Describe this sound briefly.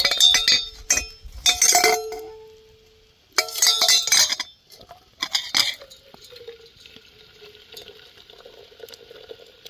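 Metal kettle and teapot clinking several times.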